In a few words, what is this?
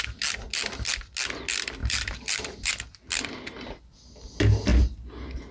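screwdriver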